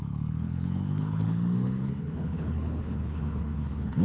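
Yamaha MT motorcycle engine heard from the rider's seat, its note rising as the bike accelerates over the first two seconds, then running steadily, with a quick sharp rise and fall in revs near the end.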